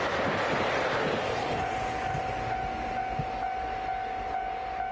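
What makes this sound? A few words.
level crossing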